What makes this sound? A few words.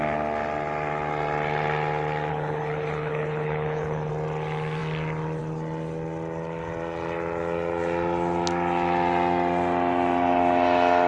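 RC airplane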